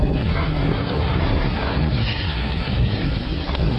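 Storm wind and rain from a passing tropical depression: the wind rumbles on the microphone over a steady, loud rush of rain.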